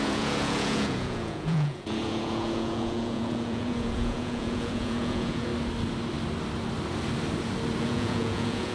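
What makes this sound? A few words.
car engine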